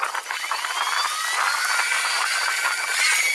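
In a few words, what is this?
RC plane motor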